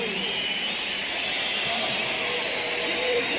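Large arena crowd cheering, screaming and whistling, with piercing whistles and shrieks above a dense roar of voices and no band playing.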